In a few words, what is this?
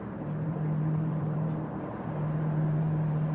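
ship engine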